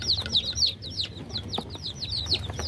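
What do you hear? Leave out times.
A group of baby chicks peeping constantly in quick, short, high chirps. Three longer, lower calls stand out.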